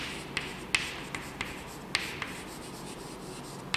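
Chalk writing on a chalkboard: a string of short, irregular taps and scratches as letters are written, several a second.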